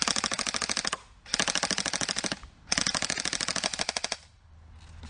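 Airsoft rifle firing on full auto: three rapid bursts of about a second each, separated by short pauses, each a fast run of evenly spaced shots.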